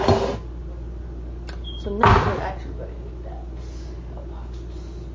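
A brief rustle, then one loud, sharp bang about two seconds in, with a short ring after it.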